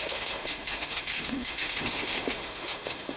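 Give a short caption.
Grass swishing and crackling against the legs of someone walking through a tall meadow, with scattered footfalls.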